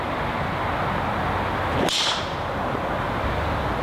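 A golf driver striking a ball off the tee: one sharp crack of the clubhead about two seconds in, with a brief ringing after it.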